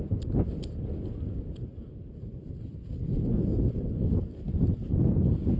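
Wind buffeting the microphone in a low, uneven rumble, with footsteps through dry meadow grass.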